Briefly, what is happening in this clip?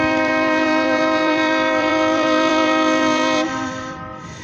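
Locomotive air horn sounding the grade-crossing signal as the train approaches: a chord of several steady notes.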